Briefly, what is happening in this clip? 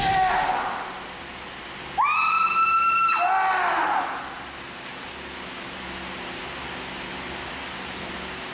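Kendo kiai: long, loud yells from fighters in a bout, four of them.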